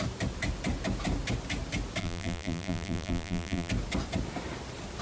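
A soft mop brush tapping acrylic paint onto a canvas panel: a run of quick, faint, even taps, about six a second, stopping shortly before the end.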